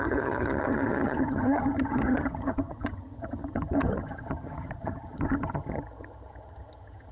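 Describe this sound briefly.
Underwater sound through a speargun-mounted camera: a faint steady hum.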